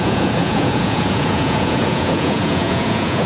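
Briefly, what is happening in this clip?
Alstom electric train pulling out beneath the overpass, its wheels rumbling on the rails. Its traction motors give a whine that rises in pitch as it gathers speed.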